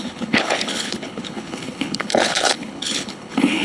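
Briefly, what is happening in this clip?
Irregular crunches and scrapes of gritty garden soil, about a dozen scattered through.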